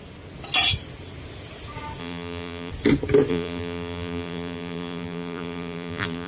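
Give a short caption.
Steady high-pitched insect chirring throughout.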